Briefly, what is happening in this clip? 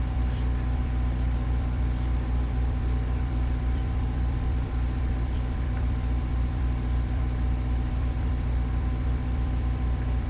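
A steady low hum made of several fixed pitches that hold unchanged throughout.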